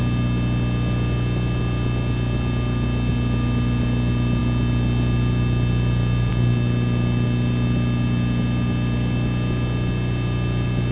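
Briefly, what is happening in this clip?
Steady low electrical hum with faint hiss and nothing else, the background noise of a silent home-movie film transfer.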